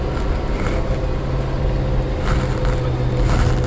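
Car driving up a steep mountain road: a steady low engine drone with a faint steady whine, broken by a few brief knocks and rattles.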